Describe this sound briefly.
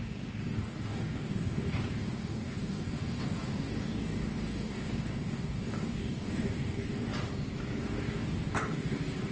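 Steady low rumble of road traffic, with a few faint clicks and knocks now and then.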